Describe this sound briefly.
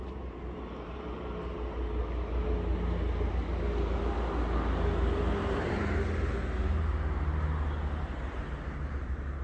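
Road traffic passing close by.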